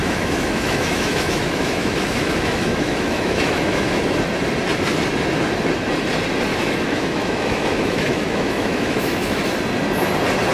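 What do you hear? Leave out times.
Empty coke hopper cars of a freight train rolling past close by: a steady rumble with the clatter of wheels on the rails.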